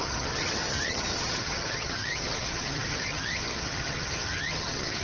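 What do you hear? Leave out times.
Birds calling.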